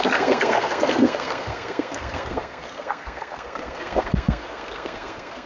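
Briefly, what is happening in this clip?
Water rushing and splashing off a kayak's hull and wake as it is driven away under a Torqeedo Ultralight electric outboard.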